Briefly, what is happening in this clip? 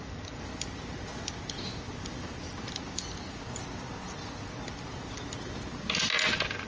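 Small snap-fit plastic kit parts of a Super Minipla Voltron lion being handled and pushed together: a few faint separate clicks.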